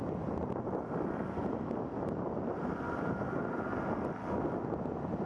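Paramotor engine running at idle, mixed with wind buffeting the microphone in a steady, loud rush.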